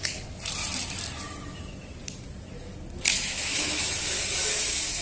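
Small toy police car pushed along a tiled floor, then released and rolling away, its wheels making a steady high hiss on the tiles after a click about three seconds in.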